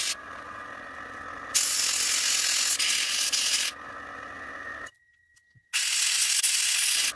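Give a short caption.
Airbrush spraying paint onto a small wooden lipless crankbait.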